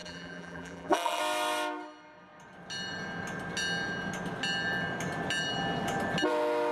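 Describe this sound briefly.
Ex-Union Pacific EMD GP38-2 diesel locomotive approaching, heard first as a faint steady tone.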